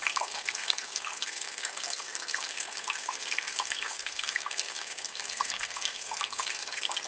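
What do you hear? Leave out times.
Rainwater running and dripping in a rain gutter: a steady, dense patter of small drops over a constant trickle.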